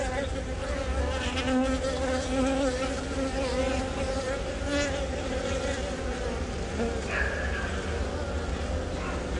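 Honeybees buzzing on the brood comb: a steady, slightly wavering hum of many bees.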